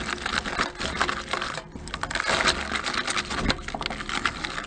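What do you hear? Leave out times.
Hand-cranked grape crusher's toothed rollers crushing white grapes: a dense crackling of berries bursting, with juice splashing into the tub below.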